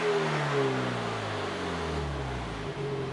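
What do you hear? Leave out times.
Exhaust of a fully warmed Subaru Impreza WRX STI (GDB) with its 2.0-litre turbocharged flat-four, revved with no load while parked.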